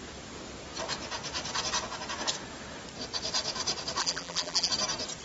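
A coin scraping the coating off a scratch-off lottery ticket in quick, faint, repeated strokes.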